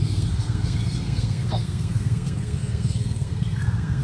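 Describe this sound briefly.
A steady low rumble, with many short, high bird-like chirps repeating over it.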